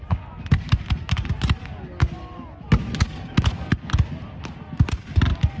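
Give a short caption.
Black-powder muskets firing in a ragged, continuous volley, many shots overlapping with no pause, with men's voices yelling over the gunfire.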